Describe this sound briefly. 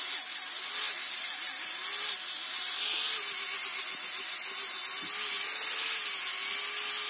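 Makita electric angle grinder with a sanding pad running at high speed against a wooden knife handle, a steady high whine whose pitch wavers as it is pressed to the wood.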